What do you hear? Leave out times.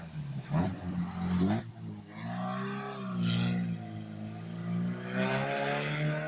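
Engine of a Toyota-liveried sports-prototype race car running as it drives past at low speed.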